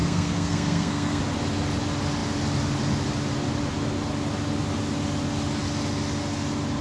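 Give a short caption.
Interior of an Alexander Dennis Enviro400 hybrid double-decker bus on the move: the drivetrain runs with a steady whine over a low rumble.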